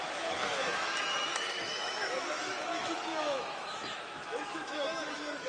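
Large arena crowd making a steady din, with scattered shouted voices rising out of it and a couple of sharp knocks early on.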